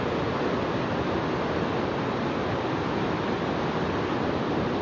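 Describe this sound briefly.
Water rushing steadily over the stepped rock ledges of a mountain creek's cascades.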